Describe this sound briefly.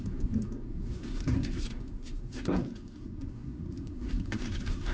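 Plastic cling film crinkling faintly as it is pulled and folded tightly around a sandwich, with small handling clicks.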